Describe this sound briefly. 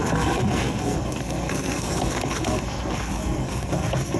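Hands squeezing and crumbling grey reformed chalk powder: a soft, continuous crunching and trickle of falling powder.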